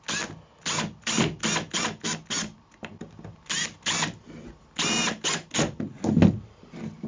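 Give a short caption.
Hand woodworking on small pine blocks.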